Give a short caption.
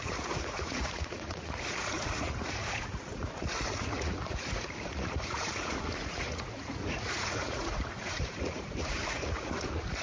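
Wind buffeting the phone microphone in gusts, over the rushing and sloshing of floodwater as someone wades through it.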